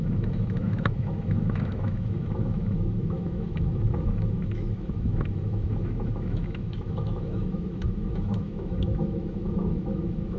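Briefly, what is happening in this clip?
Open-air tennis court ambience: a steady low rumble.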